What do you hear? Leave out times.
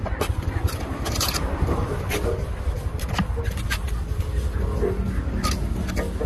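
A steel trowel and a wooden straightedge scraping and spreading a gritty sand-and-cement mix over a concrete slab, in irregular strokes with a few sharper scrapes.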